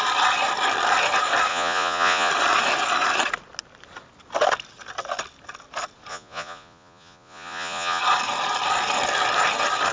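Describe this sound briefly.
Zhytomyr-made hand ice auger boring through lake ice.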